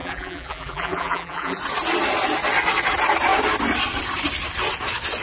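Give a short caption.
Garden hose spray nozzle spraying a light stream of water onto a riding mower's Kohler engine shroud and plastic hood panels.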